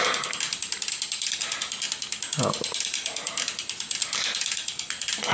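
Bicycle rear wheel coasting on its freewheel, the pawls clicking in a rapid, even ratchet of roughly a dozen clicks a second.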